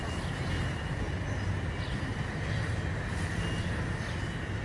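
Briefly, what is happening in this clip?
Steady low rumble of vehicle engine noise with a faint high whine.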